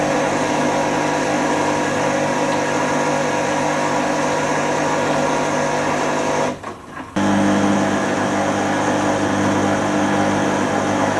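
Beko washing machine running with its transit bolts still in and its drum bearings worn: a steady motor and drum hum. It cuts out briefly about halfway through, then comes back with a different pitch as the second spin gets under way.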